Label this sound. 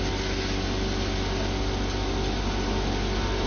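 hammer mill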